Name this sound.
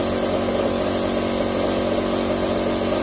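air compressor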